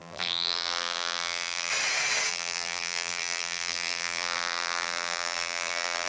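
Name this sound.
angle grinder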